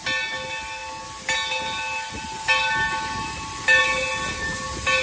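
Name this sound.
locomotive bell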